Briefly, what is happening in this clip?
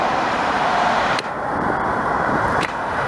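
Jet engines of a British Airways Airbus A319 on final approach, passing low overhead, mixed with gusty storm wind buffeting the microphone. A faint whine glides downward late on as the jet goes past.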